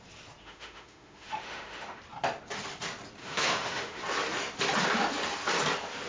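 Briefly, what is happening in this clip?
Bull terrier tearing and nosing through brown paper and a cardboard gift box, a continuous crinkling, rustling and scraping of paper and cardboard.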